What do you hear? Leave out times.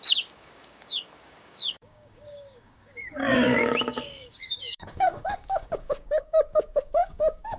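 A string of different animal calls cut one after another.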